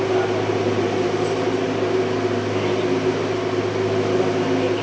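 Steady drone of running machinery in a ship's engine room: a constant low hum with a steady higher tone over it, unchanging throughout.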